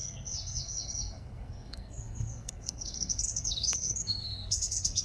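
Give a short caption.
Eurasian robin singing: short, high, thin phrases with pauses between them, and a few denser trilled phrases. A low rumble runs underneath.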